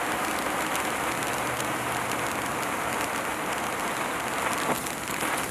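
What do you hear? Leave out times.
Black Cat Illuminati fountain firework spraying sparks with a steady hiss, broken by a few sharp crackles and pops.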